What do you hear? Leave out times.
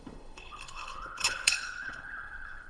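Serving spoon and fork clinking against china plates and dishes.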